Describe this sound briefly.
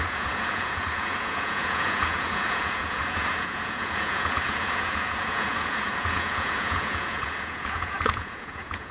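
Mountain bike rolling fast down a loose gravel track: a steady rushing noise with tyres crunching on stones and sharp rattles and knocks from the bike over bumps.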